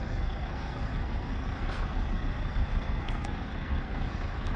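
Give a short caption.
Steady road-traffic noise with a low rumble, from vehicles idling at a closed level crossing.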